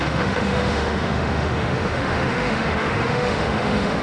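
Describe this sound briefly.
International Harvester 3588 2+2 tractor's DT-466B six-cylinder turbo diesel running steadily as the tractor drives along.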